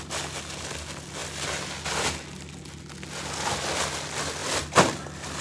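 Clear plastic bag crinkling and rustling as it is handled and unwrapped by hand, with irregular crackles and one sharper crackle about five seconds in.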